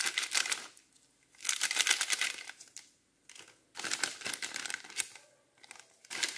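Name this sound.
plastic bag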